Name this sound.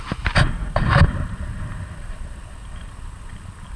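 knocks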